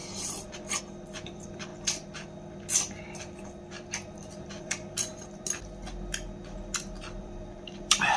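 Close-up eating sounds: a man slurping and chewing a cold-dressed salad of dried tofu strips and noodles, with irregular wet smacks and clicks and one longer, louder slurp near the end. A faint steady hum sits underneath.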